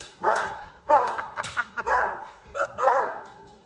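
Small dog barking in alarm at a tea kettle she is afraid of, a quick, uneven string of about six barks.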